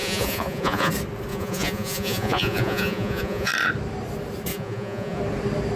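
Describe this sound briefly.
Light plastic clicks and knocks as a manual vegetable chopper's parts are handled and taken apart.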